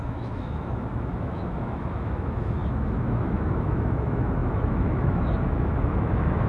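Outdoor ambient noise: a steady low rumble that grows slightly louder, with a few faint high chirps.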